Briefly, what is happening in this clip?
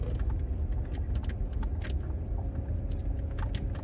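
Minivan driving slowly over a rutted dirt road, heard from inside the cabin.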